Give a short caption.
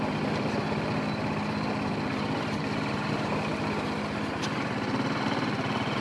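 TVS Apache RTR 310's single-cylinder engine running at low, steady revs as the motorcycle rolls slowly along.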